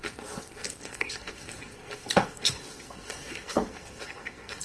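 A person chewing a mouthful of bánh hỏi with crispy roast pork, with scattered short crunches and mouth clicks, the strongest about two and a half and four seconds in.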